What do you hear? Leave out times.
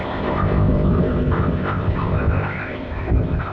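Airplane engine running loudly as an aircraft flies past overhead, its pitch slowly sliding down and back up as it passes.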